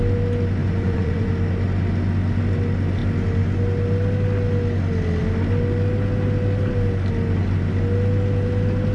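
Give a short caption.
New Holland backhoe's diesel engine running steadily, heard from inside the cab: a low hum with a slightly wavering whine above it.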